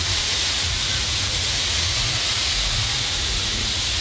Hansaviertel, Berlin, Deutschland - sandblasting fronts
Berlin, Germany, 14 April 2016